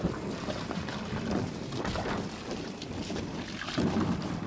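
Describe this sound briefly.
Water gushing from a hose into a plastic wading pool, with irregular splashes as a dog moves about in the water.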